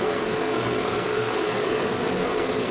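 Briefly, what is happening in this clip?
CNC router spindle running steadily as its bit engraves a pattern into a plexiglass sheet: an even, loud hiss with a low hum and a few held tones.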